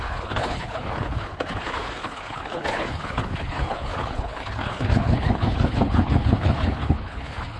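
Wind buffeting the microphone over open sea, with water moving against the outrigger boat. A little past the middle comes a stretch of rapid low pulsing rumble lasting about two seconds.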